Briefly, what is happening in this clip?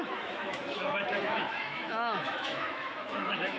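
Chatter of many people talking at once.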